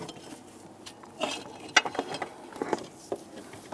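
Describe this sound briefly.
Irregular metal clinks, knocks and light scrapes as the old water pump is worked loose and pulled out past the AC compressor and hoses in the engine bay of a 4.7L V8.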